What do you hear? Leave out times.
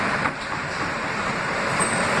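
Steady running noise of an R160B subway car heard from inside the car: wheels on rail and car rumble.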